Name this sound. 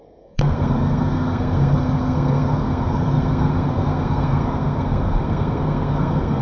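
car horn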